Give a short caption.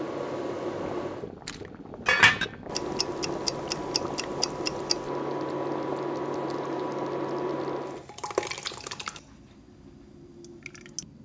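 Sauce simmering steadily in a pot.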